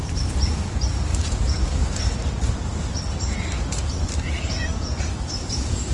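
Footsteps on a dirt path strewn with dry fallen leaves over a low rumble, while a small bird chirps repeatedly in the background with short high notes about twice a second.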